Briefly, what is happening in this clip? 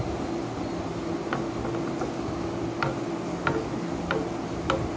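Hand eating rice from a plastic plate.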